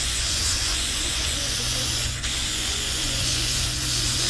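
Aerosol cleaner sprayed from a can onto a lawnmower carburetor, a steady hiss as the top of the carb is washed free of dirt.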